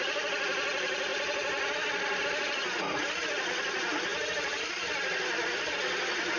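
Power drill running a hole saw through a panel, the motor whining steadily under load, its pitch dipping and recovering a few times as the saw bites.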